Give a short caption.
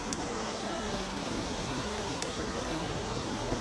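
Steady rush of creek water running over a shallow riffle, with some wind buffeting the microphone.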